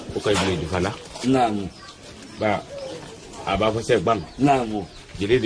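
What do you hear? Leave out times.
Men talking in conversation in Malinke, in short phrases with brief pauses between them.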